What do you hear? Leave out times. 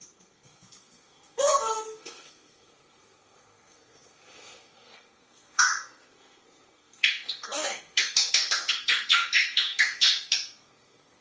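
African grey parrot vocalizing.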